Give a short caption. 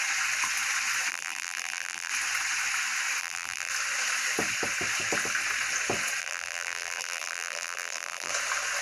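Cube steaks sizzling steadily in hot oil in a frying pan, with a few light clicks of metal tongs as the steaks are turned.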